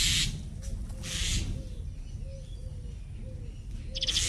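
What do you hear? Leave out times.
Young cuckoo giving harsh, hissing calls.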